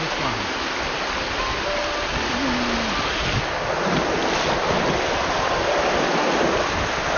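Rushing river water of a shallow riffle around the bow of an inflatable kayak, with wind buffeting the microphone. It is a steady rush that grows slightly louder as the boat runs into the rough water.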